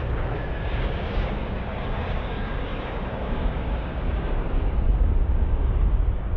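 Boeing 717's Rolls-Royce BR715 jet engines running at approach power as the airliner passes low and flares for landing. A steady jet noise with a faint thin whine early on, growing somewhat louder about four and a half seconds in.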